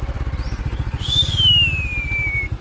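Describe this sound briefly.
Motorbike engine running while riding.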